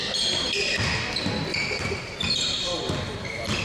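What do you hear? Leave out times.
Basketball dribbled on a hardwood court, with many short, high-pitched sneaker squeaks as players cut and stop.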